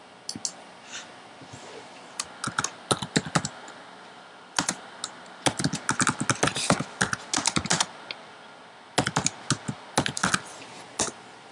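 Computer keyboard typing: a few single clicks early on, then irregular runs of key clicks, quickest and densest in the middle, stopping shortly before the end.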